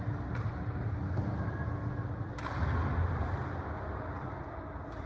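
Ice hockey play in a rink: scattered sharp clicks of sticks and puck over steady rink noise, with a sudden louder burst about two and a half seconds in, like a puck or player hitting the boards.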